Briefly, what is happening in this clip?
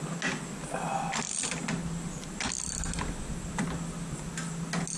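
A socket ratchet with an Allen bit clicks and metal tools clink while the shifter peg bolt of a Harley-Davidson Sportster is worked loose.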